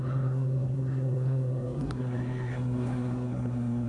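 The motor of a small wooden river boat running steadily at cruising speed, holding one even pitch, with water rushing along the hull.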